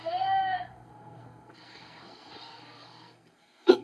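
A short high-pitched vocal sound, one drawn-out note a little over half a second long that rises and falls slightly. Then, near the end, a single sharp knock, the loudest sound here.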